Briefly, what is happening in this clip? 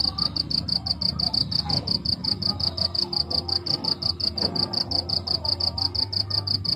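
A cricket chirping.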